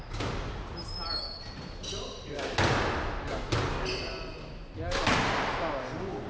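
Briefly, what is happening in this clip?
A squash rally: the ball struck by rackets and hitting the court walls, about five loud cracks that echo in the enclosed court, with short high squeaks of shoes on the wooden floor between shots.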